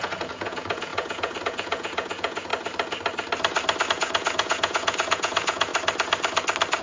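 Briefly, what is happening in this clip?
Large Bing horizontal toy steam engine running on live steam, its slide-valve cylinder giving a fast, even beat of exhaust puffs and clicks: the engine running well.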